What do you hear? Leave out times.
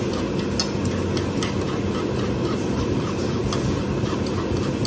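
Kitchen range hood extractor fan running with a steady low rumble and hum, while a spatula scrapes and taps a frying pan as food is stirred.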